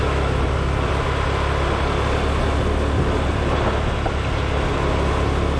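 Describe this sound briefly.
Motor scooter being ridden along.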